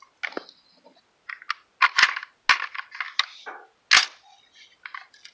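AR-15-style rifle being loaded and made ready: a run of sharp metallic clicks and clacks from the magazine, charging handle and bolt. The loudest clack comes a little over three and a half seconds in.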